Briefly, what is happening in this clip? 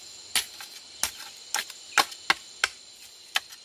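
Bamboo being chopped.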